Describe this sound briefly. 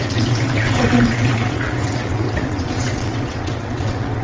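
Water from a sink tap running and splashing over a small wet dog being rinsed in a bathroom sink, with a couple of brief knocks along the way.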